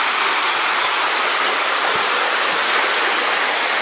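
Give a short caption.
Mountain river running over rocks: a steady, even rush of water.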